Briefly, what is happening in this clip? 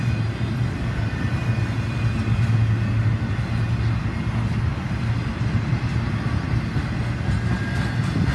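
CSX intermodal freight train's loaded cars rolling past: a steady rumble of wheels on rail.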